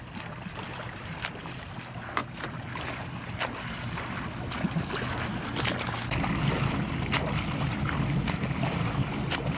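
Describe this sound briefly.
Escort motorboat's engine humming steadily, with water rushing and the swimmer's front-crawl strokes splashing alongside.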